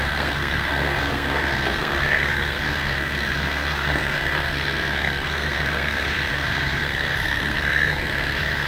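Engine idling steadily, with a steady high-pitched drone above it.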